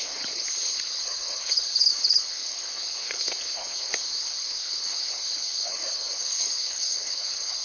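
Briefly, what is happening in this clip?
Steady high-pitched chorus of insects.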